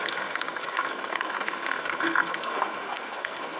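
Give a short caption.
Underwater sound through a diving camera.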